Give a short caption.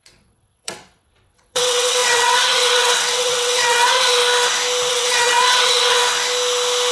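Makita trim router running at a steady high-pitched whine while cutting across a wooden board to flatten it, guided along a rail.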